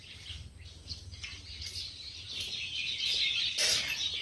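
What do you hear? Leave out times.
Many small birds chirping continuously in a dense high twitter, with a few sharp clicks cutting across it.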